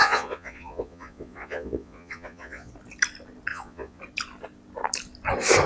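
Close-miked mouth sounds of a person eating spicy instant noodles and chili sambal: wet chewing and smacking with many short clicks. Two longer, louder stretches come right at the start and again about five seconds in.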